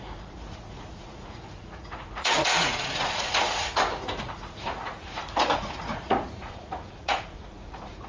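Irregular knocks and clicks of hardware being fitted: bolts with sealing washers going through a Curtis tractor cab roof into its pillars. The loudest knock comes about two and a half seconds in.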